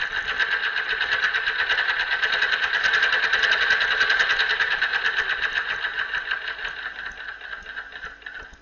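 A sewing machine running at steady speed, stitching in a rapid, even rhythm, then stopping abruptly near the end.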